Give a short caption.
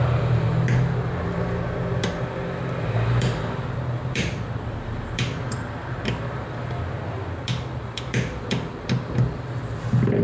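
Sharp, irregular small clicks and ticks of a metal pick working on a smartphone's tiny power-button flex and its dome switch, during the cleaning of oxidation from inside the switch.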